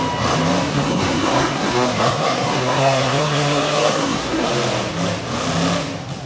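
Rock crawler buggy's engine revving up and down as it works its way over rocks, easing off briefly near the end.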